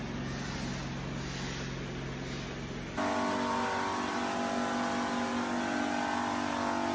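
Steady low machine hum, then about three seconds in a louder, steady whine from the electric pump of a battery-powered pump sprayer spraying detergent onto floor tile.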